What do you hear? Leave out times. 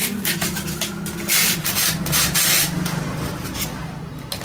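White polystyrene foam pieces rubbing and scraping as a freshly cut foam section is drawn out of its block and handled.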